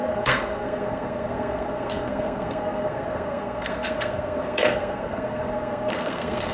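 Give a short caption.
Eggs tapped and cracked on the rim of a stainless steel mixing bowl: a few sharp knocks.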